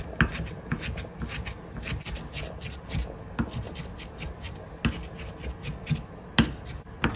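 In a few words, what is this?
knife chopping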